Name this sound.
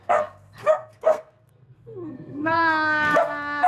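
dog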